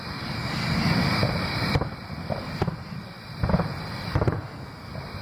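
Distant aerial fireworks shells bursting over a low, rolling rumble, with sharp booms at the start, about three and a half seconds in and again shortly after.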